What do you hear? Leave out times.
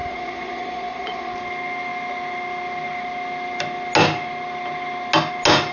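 Sharp metal-on-metal strikes against a steel camshaft held in a cam grinder, about five blows with a short ring after each.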